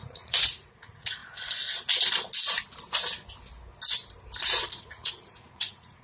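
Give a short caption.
Boiled lobster tail shell being cracked and pried apart by hand, giving irregular bursts of crackling and wet squishing as the meat is pulled free, mixed with eating sounds.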